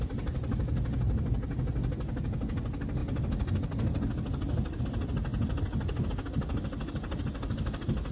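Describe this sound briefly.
Steam cog-railway locomotive of the Brienz Rothorn Bahn working, heard from a carriage it pushes: a steady, continuous rumble of the engine's exhaust, rack gearing and wheels on the rails.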